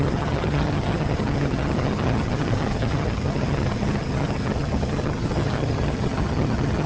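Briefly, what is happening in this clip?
Steady buzz of a small camera drone's electric motors and propellers, with a low hum and a thin high whine holding level under a noisy wash.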